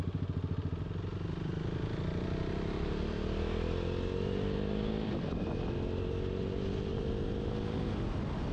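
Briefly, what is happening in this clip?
A vehicle engine running steadily with a pulsing beat.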